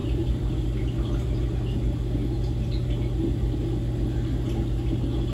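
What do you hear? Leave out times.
Saltwater reef aquarium running: a steady trickle of circulating water over a constant low pump hum.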